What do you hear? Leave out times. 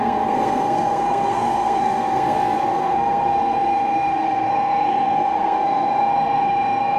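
N700-series Shinkansen train rolling slowly along the platform as it comes in to stop, a steady rumble of wheels and running gear.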